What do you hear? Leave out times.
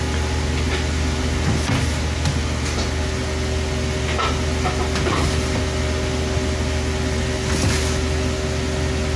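A metal spatula spreading sauce over a pizza base on a stainless steel tray.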